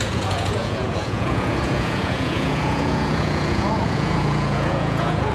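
Busy street traffic, with motorbike and car engines running, and background voices of people talking.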